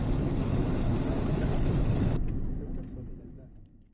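Steady road and engine noise heard from inside a moving car's cabin. About two-thirds of the way through it turns duller, then fades out to silence at the end.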